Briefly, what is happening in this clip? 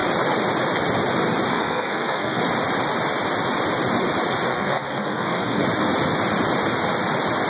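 Heavy rain falling steadily, a constant even hiss of downpour.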